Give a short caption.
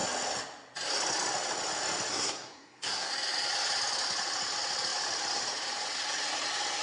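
Wood lathe turning a wooden blank while a hand-held turning tool cuts it, a steady shearing hiss with no clunking.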